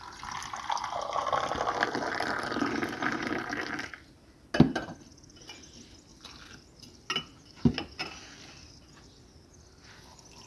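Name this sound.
pouring tea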